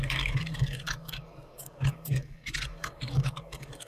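Typing on a computer keyboard: a quick, uneven run of keystrokes over a low steady hum.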